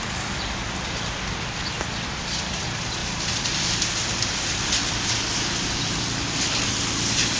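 Steady hiss of wet weather on a slushy city street, with a low rumble underneath and a few faint ticks.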